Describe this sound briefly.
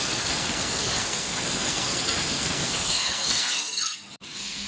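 A 3000 W fiber laser cutter cutting metal tube: a loud, steady hiss of the assist gas jet blowing through the cut.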